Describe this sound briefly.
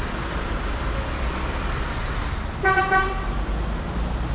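Steady low rumble of slow city street traffic and engines.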